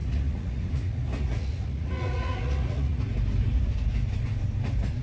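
Passenger train running, heard from inside a carriage: a steady low rumble with a few sharp clacks from the rails, and a horn sounding once for about a second, about two seconds in.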